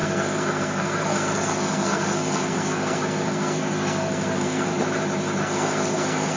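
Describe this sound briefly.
An engine running steadily aboard a fishing boat, an even hum that holds one pitch without revving.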